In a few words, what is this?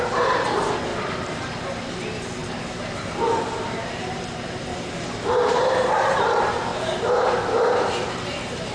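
dog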